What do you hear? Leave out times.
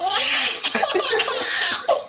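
A baby laughing hard.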